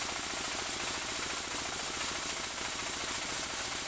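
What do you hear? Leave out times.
Engine-driven log band saw running steadily while cutting a trembesi (rain tree) log: a fast, even engine beat under a high hiss from the blade and wheels.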